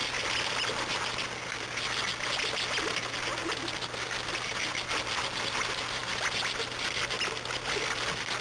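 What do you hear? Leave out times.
A flock of California quail pecking and scratching for seed in the snow: a dense, constant pattering of small pecks and footsteps.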